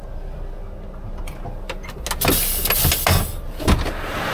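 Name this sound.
reversing beeper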